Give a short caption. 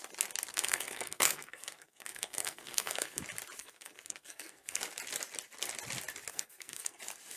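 Shiny plastic surprise bag crinkling and tearing as it is ripped open and rummaged through, with paper sticker sheets and leaflets rustling as they are pulled out and shuffled.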